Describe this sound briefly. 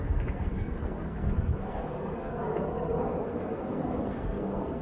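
Street ambience on a walk at night.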